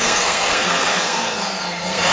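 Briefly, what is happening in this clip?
Power drill boring into a thick boat bulkhead.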